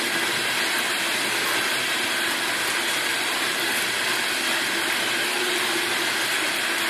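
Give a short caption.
Train cars rolling past at a road crossing: steady wheel-on-rail noise that holds at one level throughout.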